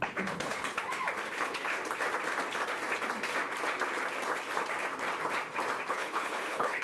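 Audience applauding, breaking out suddenly about a third of half a second in and then keeping up steadily.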